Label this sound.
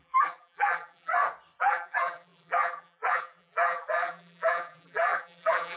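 dog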